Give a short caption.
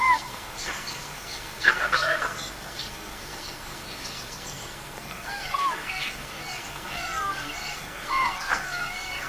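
Wild birds calling.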